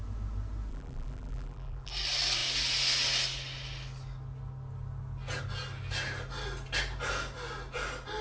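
A man breathing hard and gasping in shock: a long rushing breath about one and a half seconds in, then a run of short, uneven breaths and gasps, over a steady low hum.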